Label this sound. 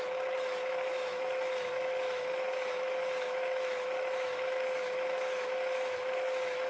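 wood lathe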